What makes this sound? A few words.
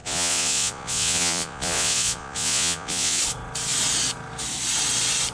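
airbrush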